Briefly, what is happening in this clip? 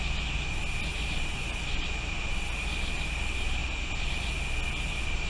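Steady night-time outdoor background noise: a low rumble with a continuous high-pitched whine over it.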